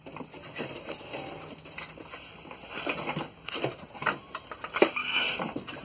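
Hands working inside an open desktop PC case: scattered clicks, knocks and rustles of plastic and metal as the CPU cooler is pushed hard to free it.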